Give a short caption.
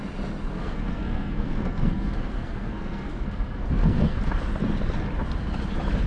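Wind buffeting a moving action camera's microphone.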